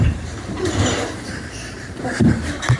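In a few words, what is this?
jumping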